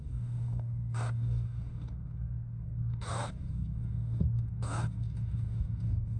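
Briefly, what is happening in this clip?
Short squirts from an aerosol can of Teflon dry lubricant sprayed through an extension straw into a sticking rear sliding window track: three brief hisses.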